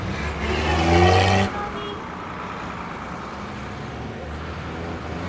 Calcutta - Près de Nehru road
Ambiance urbaine
West Bengal, India, 4 December 2002, 16:15